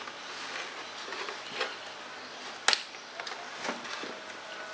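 Scissors cutting a Barbie doll free of its plastic box packaging: a few short, sharp snips and clicks, the loudest about three seconds in, over a steady hiss.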